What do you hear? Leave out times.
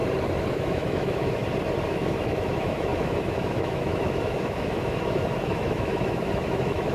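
Steady rush of a four-wheel-drive vehicle driving through standing floodwater, heard from inside the cabin: tyres running through the water under the engine.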